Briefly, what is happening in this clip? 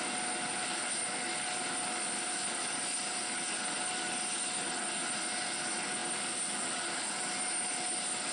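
HH-65 Dolphin helicopter running steadily on the ground with rotors turning: a constant high turbine whine over the rushing rotor and engine noise, with no change in pitch or level.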